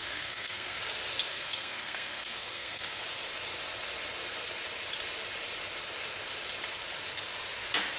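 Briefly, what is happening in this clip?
Pork and napa cabbage sizzling in a hot cast iron wok while being stir-fried, with the spatula clicking and knocking against the wok now and then.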